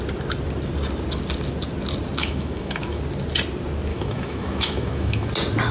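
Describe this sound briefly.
Close-miked eating of snow crab legs.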